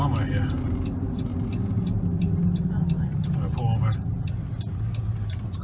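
Steady engine and road drone inside a minivan's cabin while it drives along a town road.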